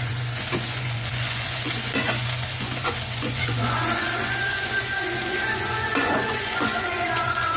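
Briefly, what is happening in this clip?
Okra and potato stir-fry sizzling in a metal kadhai while a flat spatula stirs and scrapes it around the pan, with scattered sharp clicks of the spatula against the metal.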